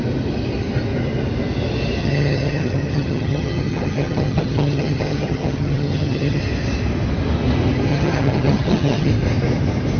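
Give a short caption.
Double-stack intermodal freight train's container well cars rolling past: a steady, loud rumble of steel wheels on rail, with a faint wheel squeal above it.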